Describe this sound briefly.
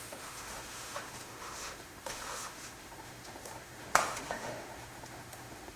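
A metal spoon stirring and scraping around inside a stainless steel saucepan of liquid.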